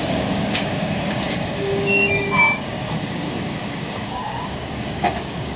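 Oslo T-bane 1300-series metro train rolling slowly past on the rails. A falling whine at the start, brief high squeals about halfway through, and a few sharp clicks.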